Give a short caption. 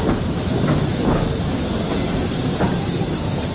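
Metre-gauge steam train running, heard from a coach behind the Blanc-Misseron 020+020 Mallet locomotive: a steady hiss with irregular clicks and knocks from the wheels and coach.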